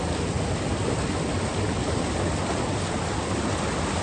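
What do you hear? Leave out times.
Rushing water, a loud steady rush with no break.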